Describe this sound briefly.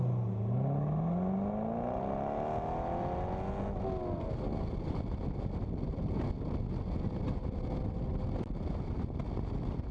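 Car engine accelerating hard.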